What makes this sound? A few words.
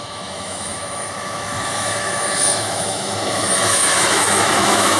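turboprop airplane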